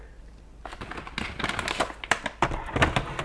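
Rummaging in a kitchen cabinet: starting about half a second in, a quick string of light clicks and knocks as containers are moved, with the rustle of a plastic bag of rice being pulled out.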